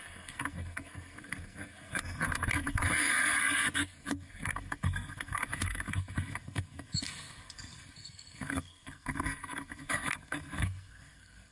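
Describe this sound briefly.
A futsal game in a reverberant indoor hall: repeated sharp knocks of the ball being kicked and bouncing off the hard court.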